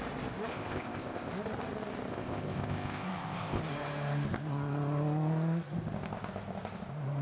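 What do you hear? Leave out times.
Hill-climb race car, a Subaru Impreza-bodied special, taking a hairpin under power. Its engine revs rise and drop again with several gear changes.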